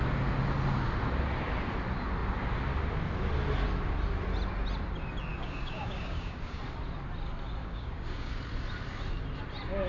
Sec., Wenxing Rd., Zhubei City - Walking on the road
Walking on the road, Traffic sound, sound of the birds
7 May 2017, 15:34